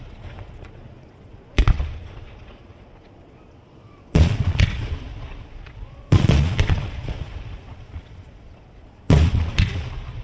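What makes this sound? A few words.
fireworks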